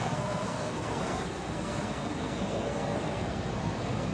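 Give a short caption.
Class 60 diesel locomotive hauling a loaded train of tank wagons.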